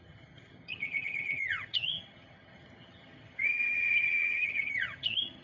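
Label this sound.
common iora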